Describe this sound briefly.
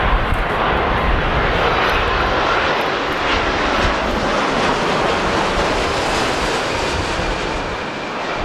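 Twin-engine jet airliner, a Boeing 787 with its landing gear down, passing low overhead on approach.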